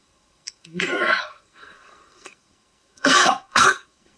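A man coughing and clearing his throat, set off by a drink of garlic, pepper, chili seasoning and onion granules. There is a throaty groan about a second in, then three harsh coughs in quick succession near the end.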